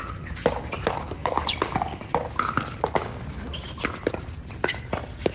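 Pickleball paddles striking a plastic pickleball during rallies: a quick irregular run of sharp, hollow pocks, several a second, some of them from play on neighbouring courts.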